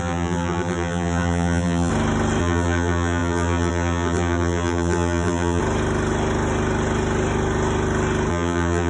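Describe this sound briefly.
Engine running steadily, driving a Defiance automatic copying lathe through a flat belt while the lathe cuts a white ash blank into a throwing-axe handle.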